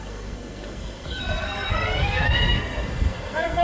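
Open-air ground ambience with a steady low hum, then a high, raised voice calling out across the ground with its pitch rising, about one and a half seconds in. A brief voice sound follows near the end.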